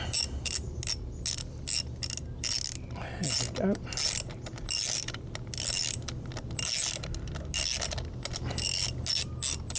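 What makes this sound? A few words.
ratchet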